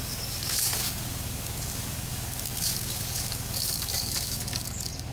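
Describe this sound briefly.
Salt-and-sugar cure sprinkled by hand over salmon fillets in a cooler: soft patters of falling grains, heard now and then over a steady low hum.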